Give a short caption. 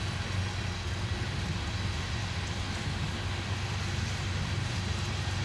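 Coal train cars rolling past with steady wheel-on-rail noise over a low diesel hum.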